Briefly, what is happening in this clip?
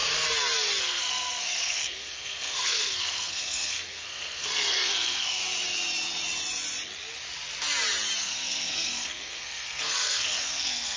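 Handheld angle grinder with an abrasive disc grinding the wooden face of a cricket bat.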